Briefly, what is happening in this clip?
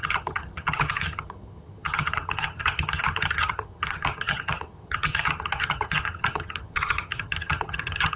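Fast typing on a TU40 plastic-case 40% mechanical keyboard fitted with lubed, broken-in Matcha Ice switches, Owlab stabilizers and XMI keycaps, with case foam, PCB foam and tape mod.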